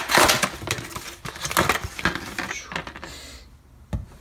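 Stiff plastic blister packaging crackling and snapping as it is pried off its card backing. The crackles come in two loud clusters in the first two and a half seconds, then fade to quieter handling, with a single knock near the end.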